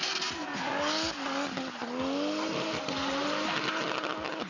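Drift car's engine revving up and down, its pitch dipping about one and a half seconds in and climbing again, as its spinning rear tyres squeal through a slide.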